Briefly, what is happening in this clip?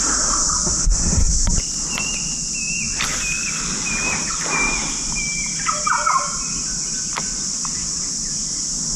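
Outdoor bush ambience.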